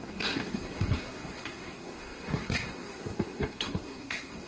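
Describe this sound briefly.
Scattered light clicks and taps at irregular intervals, about ten in all, over a faint low steady hum.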